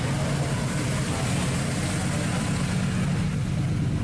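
Engines of classic cars, a first-generation Chevrolet Camaro convertible and another classic coupe, driving slowly past at low speed. Their exhaust gives a steady low note with no revving.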